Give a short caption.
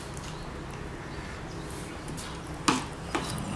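A spoon stirring a thick mixture of egg, cream and grated cheese in a ceramic bowl.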